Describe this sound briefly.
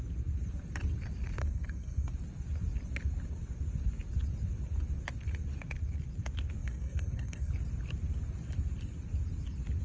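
Raccoon dogs crunching dry kibble off gravel: irregular short, sharp crunches and clicks over a steady low rumble.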